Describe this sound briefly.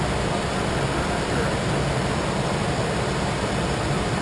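Steady rush of airflow and engine noise inside a jet's cockpit in flight.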